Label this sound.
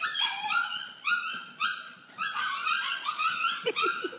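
puppy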